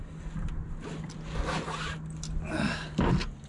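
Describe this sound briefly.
Handling noises on a fishing boat as a landed catfish is unhooked and the rod cleared: rustling and scraping.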